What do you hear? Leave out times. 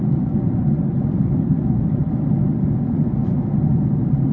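Steady cabin noise of a jet airliner in cruise: a deep, even rush of engine and airflow noise with a faint steady whine above it.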